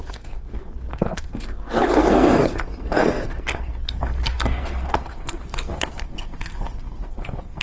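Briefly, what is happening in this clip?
Close-miked eating: steady small wet clicks of chewing and lip-smacking, broken by five loud slurps of noodles.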